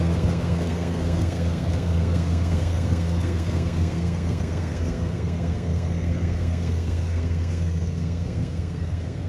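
Combine harvester running steadily while cutting rice, a continuous low engine drone with a hum under it. It grows fainter near the end.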